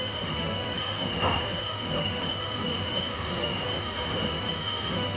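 Electric hand mixer running steadily, its beaters whirring through pumpkin donut batter in a bowl, with a constant high whine from the motor.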